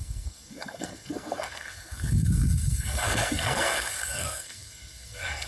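Lake water splashing and sloshing as a swimmer moves his arms through it, with a low rumble about one and a half seconds in.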